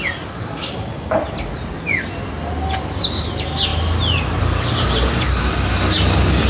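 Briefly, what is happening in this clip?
Green-winged saltator (trinca-ferro) calling in its cage: scattered short sharp chirps and a few falling whistled notes with pauses between them.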